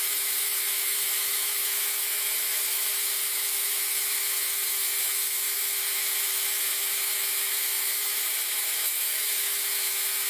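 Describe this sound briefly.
Belt grinder running steadily while a steel push-dagger blade, clamped in a bevel jig, is ground against the belt: a continuous hissing rasp of steel on the abrasive belt over a steady motor and belt whine.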